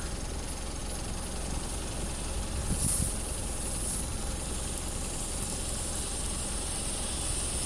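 Skoda Kodiaq SUV ploughing through deep snow, its engine working under load as the wheels spin and throw up snow, heard as a steady low rumble with a brief louder surge about two and a half seconds in.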